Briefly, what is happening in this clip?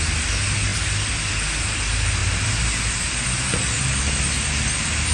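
A huge flock of starlings in and over tall trees, thousands of birds chattering at once so that their calls blend into a steady, dense hiss. A low rumble runs underneath.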